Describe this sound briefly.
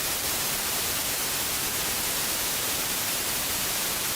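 Loud, steady static hiss, brightest in the high frequencies, with nothing else heard through it.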